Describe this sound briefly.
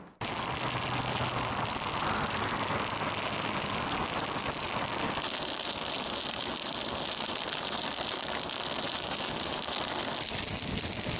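Ninebot One S2 electric unicycle riding over rough asphalt, a loud, steady rush of wind and tyre noise on the microphone.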